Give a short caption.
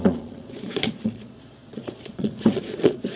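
A Red Wing Blacksmith leather boot being handled and unlaced on a wooden workbench: leather rubbing and scuffing, laces dragging through the eyelets, and the boot knocking on the wood now and then, in irregular bursts.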